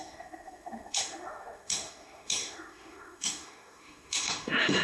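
Computer mouse clicking, about seven separate sharp clicks at irregular intervals as menus and options are picked. Near the end there is a brief louder, noisier sound.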